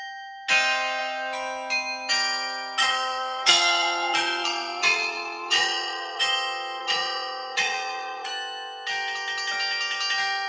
Pl. du Marché aux Chevaux, Bourbourg, France - Bourbourg - Carillon de l'église
Bourbourg (Département du Nord)
carillon de l'église St-Jean-Baptiste
Maître carillonneur : Monsieur Jacques Martel
France métropolitaine, France, 16 June 2020, 10:00